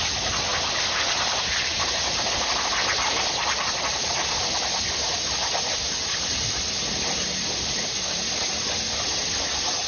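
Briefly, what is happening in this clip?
A CNC plasma cutter's torch cutting through steel plate: a loud, steady hiss.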